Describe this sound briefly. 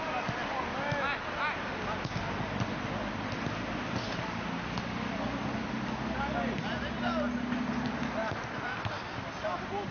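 Players' voices calling and shouting on an outdoor football pitch, with a few separate sharp thuds of a ball being kicked.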